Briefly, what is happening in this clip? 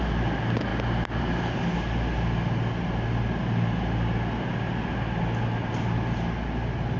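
Diesel train engines running at a station with a steady low drone.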